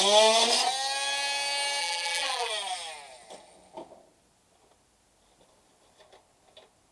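Handheld corded power tool cutting into an air-conditioner's coil and pipes: the motor's whine dips in pitch as it bites, runs steady, then winds down to a stop about three seconds in. A few light knocks follow as the tool is handled and set down.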